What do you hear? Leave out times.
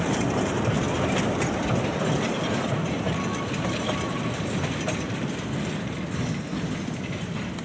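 Narrow-gauge forest railway train, hauled by a 1928 Amemiya steam locomotive, rolling past with its passenger cars and log wagons. The wheels click over the rail joints and the cars rattle, the sound slowly fading as the train moves away.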